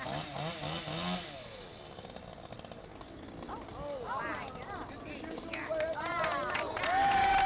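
Gasoline chainsaw running while being juggled, its engine note sweeping up and down over and over as it turns in the air, with a louder, steadier high note near the end.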